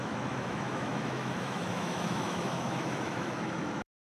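Steady outdoor background noise, an even hiss with a faint high steady tone in it, cutting off suddenly about four seconds in.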